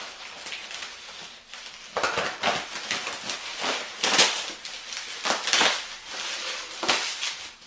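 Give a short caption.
Plastic bubble wrap crinkling and crackling as it is cut and pulled off an exhaust header, in an irregular run of sharp crackles.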